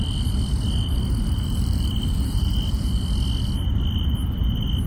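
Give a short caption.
Crickets and other grass insects calling at night: one chirps in a steady, even pulse, while higher chirring from others fades in and out.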